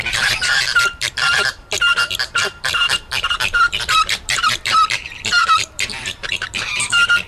Poznan, zoological garden, flamingos pen